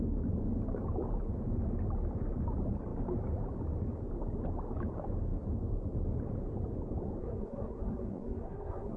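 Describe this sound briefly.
Muffled underwater noise from a submerged camera: a steady low wash of water sound with scattered faint ticks and clicks.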